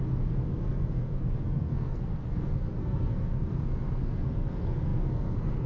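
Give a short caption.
Steady low rumble of road and tyre noise from a Volvo C40 Recharge pure electric car on the move, heard from inside the cabin.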